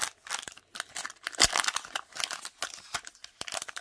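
A foil-lined Topps Chrome trading-card pack being torn open by hand, its wrapper crinkling and crackling in a quick irregular run, with the sharpest crackle about one and a half seconds in.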